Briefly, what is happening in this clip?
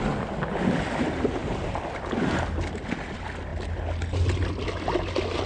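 Rushing water of a shallow salmon creek with wind buffeting the microphone.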